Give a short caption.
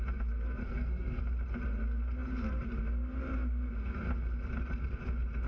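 Polaris RZR side-by-side's engine running under way.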